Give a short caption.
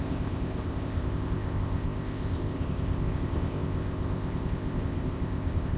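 Steady low rumble of a car driving on a wet road, heard from inside the cabin.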